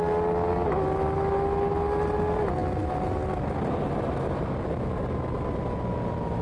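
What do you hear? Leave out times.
Ducati Diavel V4's 1158 cc V4 engine heard on board.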